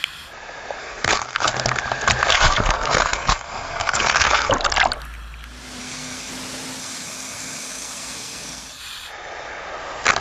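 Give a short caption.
Flood water thrown up by buses driving through a flooded road, splashing and spattering against the camera housing in two loud spells. Between them there is a steady rush of spray with a low hum.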